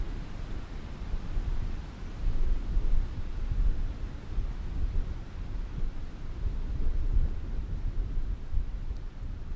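Thunder rumbling low under steady heavy rain. The rumble swells about two to four seconds in and again past the middle.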